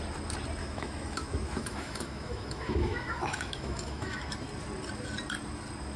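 Sharp metallic clicks and ticks of a wrench working on a small electric water pump's threaded pipe fitting as it is loosened, with a short cluster of knocks and squeaks about halfway through. A steady high insect drone continues behind.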